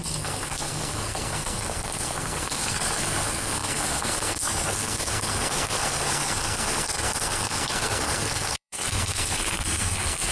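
Vermicelli-coated vegetable cutlets deep-frying in hot oil in a kadai: a steady sizzle with fine crackling that starts about half a second in as the first cutlet goes into the oil, cut off briefly near the end.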